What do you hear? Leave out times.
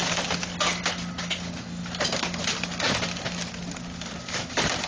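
Demolition machinery at work: an engine runs steadily under repeated crunching, cracking and clanking as metal and debris from the collapsed roof are torn and crushed.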